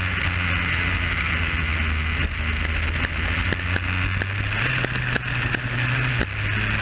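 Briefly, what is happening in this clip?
Superkart's two-stroke engine heard from on board at speed, its note rising and falling with the throttle and stepping through gear changes. A steady rush of wind runs over it. The engine is being run in.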